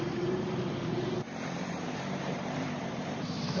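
A vehicle engine runs steadily with road traffic noise around it. The sound changes abruptly about one and a half seconds in, and a steady low engine hum continues after that.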